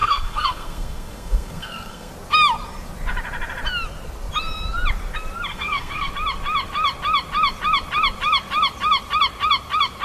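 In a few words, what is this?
gull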